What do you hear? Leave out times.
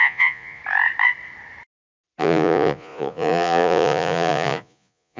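Frogs croaking.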